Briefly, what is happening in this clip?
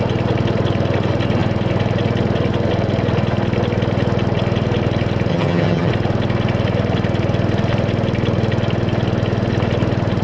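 Small petrol engine of a 7¼-inch gauge miniature railway locomotive running steadily as it hauls the train.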